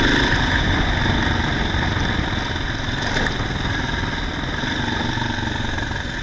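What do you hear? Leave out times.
Dual-sport motorcycle engine running steadily while riding along a dirt track, with rushing wind noise on the bike-mounted camera.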